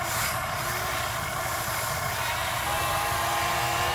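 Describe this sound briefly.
Huina 580 RC excavator's electric motors whining as the boom and arm swing out and lift.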